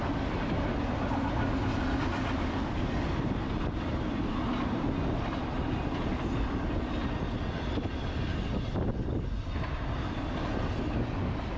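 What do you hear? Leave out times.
Double-stack container freight train passing at close range: a steady, loud rumble of its well cars' wheels rolling over the rails.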